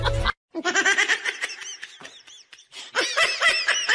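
High-pitched laughter in quick repeated pulses, fading for a moment and then louder again about three seconds in. It follows an abrupt cut from a different sound about half a second in.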